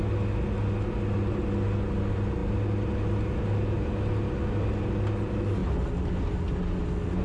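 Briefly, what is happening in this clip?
Sherp amphibious off-road vehicle's diesel engine running steadily, heard from inside the cab as it drives over river ice. The engine pitch shifts slightly a few times, with a few faint clicks.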